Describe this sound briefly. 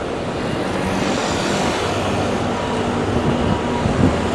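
Busy city street traffic: buses, trucks, cars and scooters running past in a steady wash of road noise.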